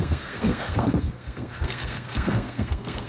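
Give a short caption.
Indistinct, low voices mixed with scattered knocks and shuffling movement.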